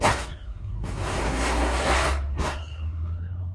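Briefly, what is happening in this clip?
Very young kittens mewing faintly in thin, falling cries, among several short bursts of rustling noise.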